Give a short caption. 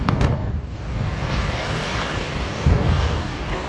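Controlled demolition: a high-rise building collapses with a loud rumble that slowly fades.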